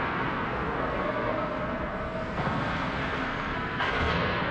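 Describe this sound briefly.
Ice hockey play in an arena: skates scraping the ice over a steady echoing hall noise.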